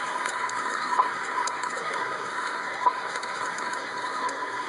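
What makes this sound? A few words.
telemetry receiver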